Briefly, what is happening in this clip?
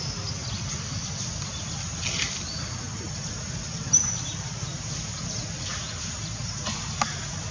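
Forest ambience.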